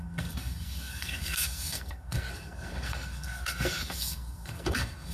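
A folded paper airplane being handled and turned over on a cutting mat: soft paper rustling with a few short crinkles, about a second and a half, three and a half and five seconds in, over a faint low hum.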